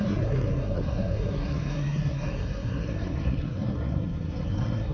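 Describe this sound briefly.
Yamaha WR250R's single-cylinder four-stroke engine revving up and down under hard riding, its pitch rising and falling again and again with the throttle and gear changes.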